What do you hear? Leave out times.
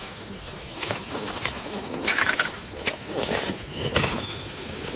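Insects droning steadily at one high pitch.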